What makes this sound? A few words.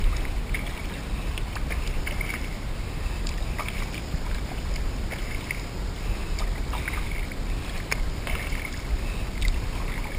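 kayak paddle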